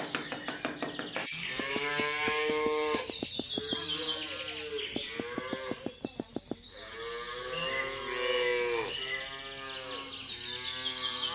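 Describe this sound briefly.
Cattle mooing over and over, long drawn calls that bend in pitch.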